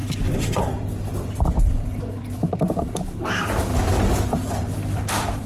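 A Bengal cat eating from a plastic bowl: scattered soft crunches and clicks, with a couple of brief rustles.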